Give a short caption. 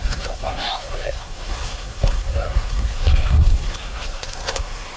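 Distant voices calling out across an outdoor baseball field, with scattered sharp clicks.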